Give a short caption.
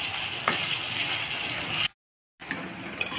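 Palm-fruit dough balls deep-frying in refined oil in an iron kadai: a steady sizzle with a few sharp knocks of a utensil against the pan.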